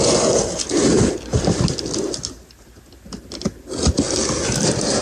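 Knife cutting open a package: scratching and rustling with small clicks and knocks, and a short pause about halfway through.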